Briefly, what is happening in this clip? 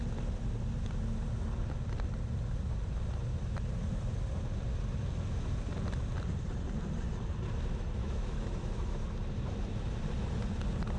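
Go-kart engine running steadily at racing speed, heard from a camera mounted on the kart, a continuous low drone with no pauses.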